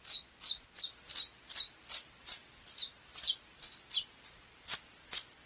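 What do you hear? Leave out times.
Saffron finch singing.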